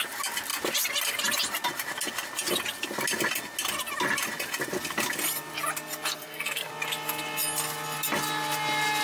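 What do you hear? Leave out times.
Scattered metal clanks, clicks and knocks of tools and machine parts being handled around a Bridgeport milling machine.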